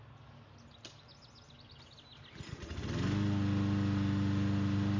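Briggs & Stratton Quantum single-cylinder lawn mower engine pull-started about two and a half seconds in. It catches at once, revs up quickly and runs at a steady speed. The engine runs smoothly now that its valve timing is corrected.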